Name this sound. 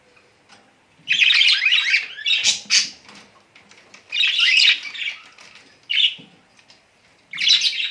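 budgerigar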